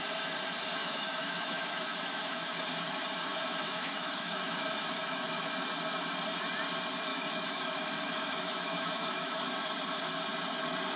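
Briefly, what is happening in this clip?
Steam locomotive standing with steam escaping: a loud, steady hiss and rush with several fixed whistling tones in it, unchanging throughout.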